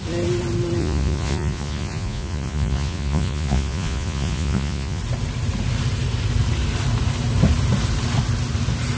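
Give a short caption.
Ground pork sizzling in a frying pan with browned onion and garlic, stirred with a spatula, with scattered short knocks of the spatula against the pan.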